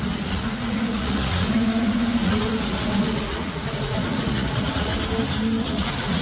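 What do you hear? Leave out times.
Petrol walk-behind lawn mower engine running steadily under load as it cuts through long, thick grass, its pitch wavering slightly as the load changes.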